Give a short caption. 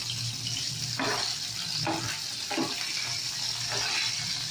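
Seer fish steaks sizzling as they shallow-fry in oil in a pan, a steady hiss.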